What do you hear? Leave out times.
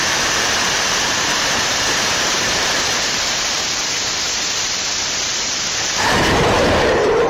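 Rocket engine firing steadily, a loud even rush of noise heard close to the engine.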